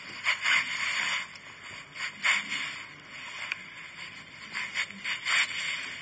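Grafting knife shaving thin slivers off the side of a walnut scion stick, a series of short, irregular scraping strokes, as the scion is pared to fit an inlay graft.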